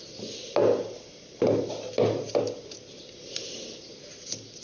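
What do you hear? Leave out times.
Masking tape being peeled off a wooden shovel handle, with crackly tearing, mixed with a few knocks of the shovel against the wooden bench.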